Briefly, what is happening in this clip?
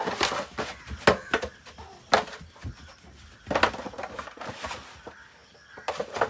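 A puppy playing with a hollow plastic ball on artificial turf: irregular knocks and scuffles as it bites, paws and pushes the ball around.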